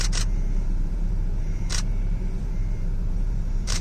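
Steady low rumble of a car idling, heard from inside the cabin, with four sharp clicks: two close together at the start, one about halfway and one near the end.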